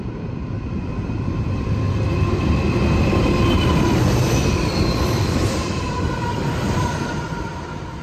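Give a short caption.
Freight train led by NR-class diesel locomotives approaching and passing.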